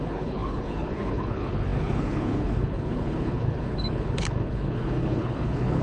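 Sony A6000 shutter clicking once about four seconds in, just after a short high focus-confirmation beep, over the steady hum of a busy city street.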